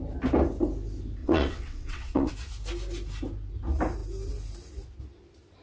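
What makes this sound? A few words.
footsteps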